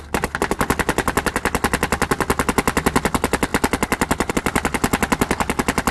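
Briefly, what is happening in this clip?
Dye M2 paintball marker firing a rapid, even, continuous string of shots.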